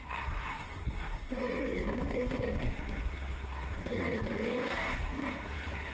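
Dirt bike engine revving up and down as it is ridden hard along a rough trail, rising to its highest pitch about five seconds in, over a steady low rumble and occasional knocks from the bumps.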